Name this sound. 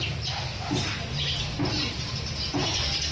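dog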